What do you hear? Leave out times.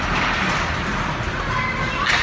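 Ice hockey play in a rink.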